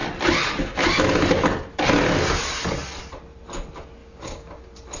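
Power drill driving self-tapping screws through the safe's case into the wooden wall studs, in two runs of about a second and a half each, followed by a few light clicks.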